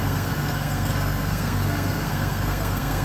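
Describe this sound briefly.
A steady low machine hum with a faint higher whine, unchanging in level, like a motor running.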